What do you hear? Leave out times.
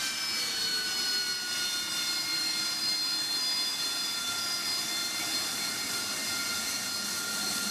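AV-8B Harrier's Pegasus turbofan running.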